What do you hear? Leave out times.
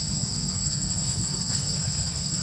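Steady, high-pitched drone of forest insects, two constant tones held throughout, over a low rumble.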